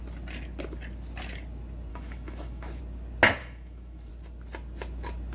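Stainless-steel mesh strainer knocking and scraping against a glass mixing bowl as drained grated potato is tipped out of it: a scatter of small clicks and taps, with one sharp knock about three and a half seconds in.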